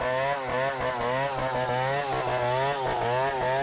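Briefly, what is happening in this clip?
Stihl 070 two-stroke chainsaw ripping a log lengthwise into planks.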